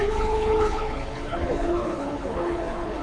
Soundscapes > Urban
Recorded in Florence using TASCAM DR-05XP